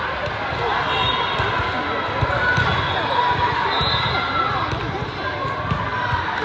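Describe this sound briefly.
Busy volleyball hall ambience: balls thudding on the floor and off hands across the courts, over a crowd of many voices.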